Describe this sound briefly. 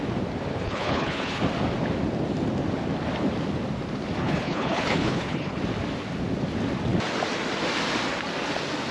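Wind and waves rushing past a sailboat's hull as it sails through a rough sea, with wind buffeting the microphone.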